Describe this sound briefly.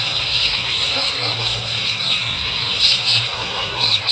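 A large flock of birds roosting in treetops, calling all at once in a dense, continuous raucous chorus.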